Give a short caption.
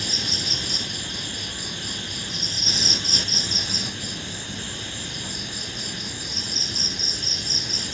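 Insects chirping faintly.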